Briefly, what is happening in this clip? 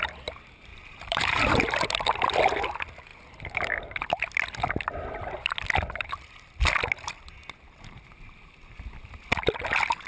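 Seawater splashing and surging around an action camera in shallow rocky surf, coming in loud irregular bursts with quieter stretches between as the camera dips under and out of the water.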